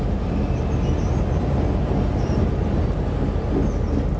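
Unpowered TEMU2000 Puyuma tilting-train cars rolling slowly past while being hauled: a steady low rumble of wheels on the rails.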